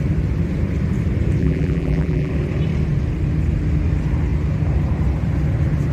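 A steady low rumble, even throughout, with nothing sharp standing out above it.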